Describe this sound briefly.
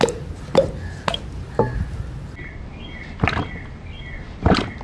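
Sharp knocks of cooked beef shank bones being tapped and shaken over a metal cooking pot, about nine knocks at uneven intervals, to knock the marrow out of the bones.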